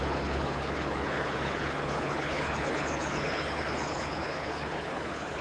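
Outdoor location ambience: a steady rushing background with faint bird chirps high up, mostly around the middle.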